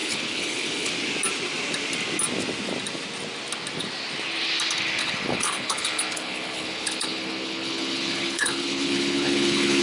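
Scattered sharp metal clinks and scrapes of a hand tool against rototiller tines as wrapped grass and roots are picked out, over a steady background hiss. A steady motor hum grows louder near the end.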